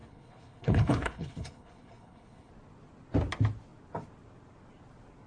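A door being opened: a faint click, then a run of loud knocks and rattles about half a second in, and another cluster of knocks a little past the middle.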